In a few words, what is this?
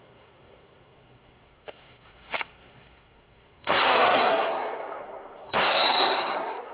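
pistol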